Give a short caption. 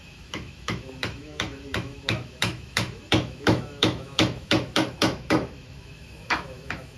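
Hand hammer striking metal at a saw bench being refitted.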